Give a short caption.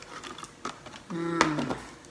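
Kitchen foil crinkling and sellotape being pulled off and pressed on as a foil ball is taped to a string: scattered short rustles and sharp tearing sounds.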